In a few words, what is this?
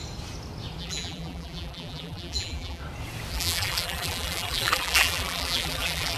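water splashing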